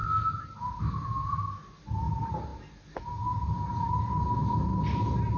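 Whistled tune, a single clear tone stepping down through a few short held notes and then holding one long note, over a low rumbling drone in the band's live sound. A sharp click about three seconds in.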